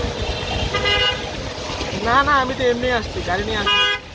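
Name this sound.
vehicle horn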